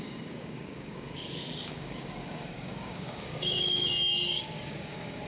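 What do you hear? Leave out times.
Road traffic running by with vehicle horns.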